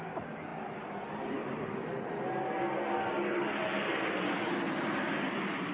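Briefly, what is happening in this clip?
A pack of NASCAR Winston Cup stock cars' V8 engines running at full throttle as the field accelerates on a restart.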